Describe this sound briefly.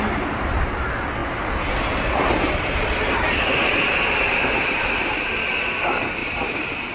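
JR West 323 series electric train running past close by, with a heavy rumble of wheels on rail.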